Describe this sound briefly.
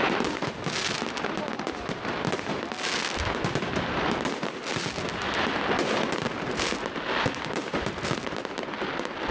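Fireworks display: aerial shells bursting in a dense, continuous run of bangs and crackles, many in quick succession.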